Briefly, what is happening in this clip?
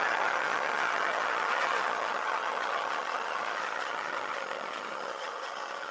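Freight train of covered hopper wagons rolling past.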